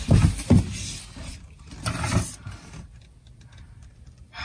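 Two dull knocks about half a second apart, then a brief faint rustle and near quiet.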